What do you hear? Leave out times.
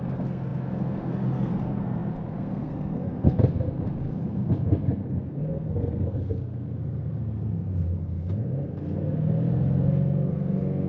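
Tuned Audi RS7 C8's twin-turbo V8 heard from inside the cabin while driving.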